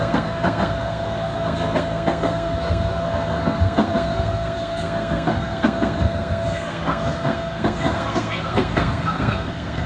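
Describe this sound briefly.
Kintetsu commuter train running, heard from inside the carriage: a steady rumble with the wheels clicking over rail joints.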